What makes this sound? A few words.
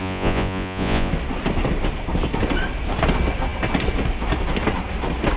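passenger train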